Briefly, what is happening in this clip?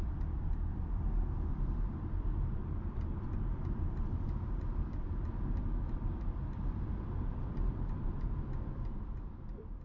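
Inside the cabin of a 2022 BMW X3 M40i cruising on a freeway: a steady low road and tyre rumble.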